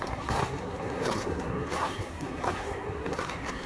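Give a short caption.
Footsteps crunching on gravel at a steady walking pace, about eight steps.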